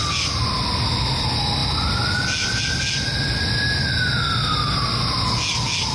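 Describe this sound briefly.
Steady chorus of night insects trilling.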